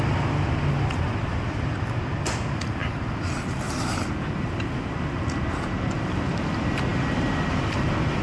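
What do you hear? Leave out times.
Steady road-traffic noise, a continuous low rumble of passing vehicles, with scattered light clinks of chopsticks and a spoon against a soup bowl.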